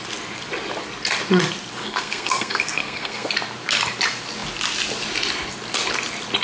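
Close-miked chewing of chicken quesadilla: many small wet mouth clicks and smacks, with a short closed-mouth hum about one and a half seconds in.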